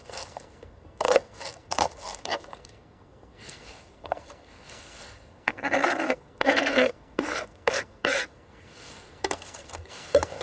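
Knife slicing green onion on a cutting board in a run of quick chops, then the slices are scraped and slid off the board into a steel cooking box, with a sharp knock near the end.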